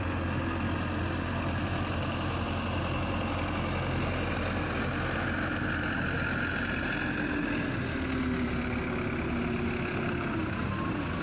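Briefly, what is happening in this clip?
John Deere 6115M tractor's diesel engine working hard under load, pulling a weight sled.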